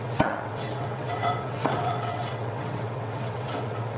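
Chef's knife slicing through a red onion and knocking on a bamboo cutting board: two sharp knocks in the first two seconds, then softer, spaced cuts.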